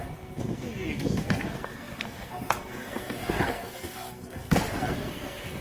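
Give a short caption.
BMX bike tyres rolling across a ramp's surface.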